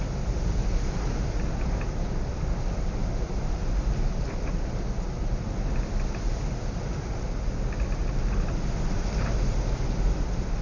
Recorded on a windy day in a broken shed near the sea, Härnöverken, Härnösand. Recorded with two omnidirectional microphones
Västernorrlands län, Norrland, Sverige, 18 September 2020, ~21:00